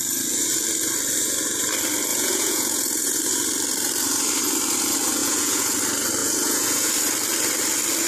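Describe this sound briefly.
Twin small engines (325 cc in all) of a tracked brush-cutting machine running steadily while it cuts through ferns and brush, growing louder as the machine comes closer.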